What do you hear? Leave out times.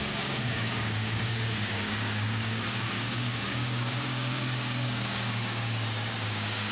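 Modified International 986 pulling tractor's diesel engine running hard and steady under load while pulling the sled.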